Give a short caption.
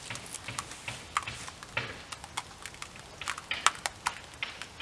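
Thick pressure-washer snow foam crackling as it dwells and slides down a painted surface, its bubbles popping in an irregular patter of small clicks, with occasional drips.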